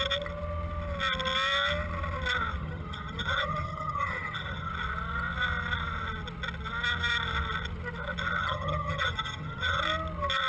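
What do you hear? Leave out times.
Boat motor heard underwater through a towed camera's housing.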